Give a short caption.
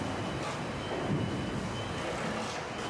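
Vehicle assembly plant noise in three cuts.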